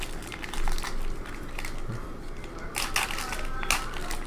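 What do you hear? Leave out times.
A stack of glossy trading cards being flipped through by hand.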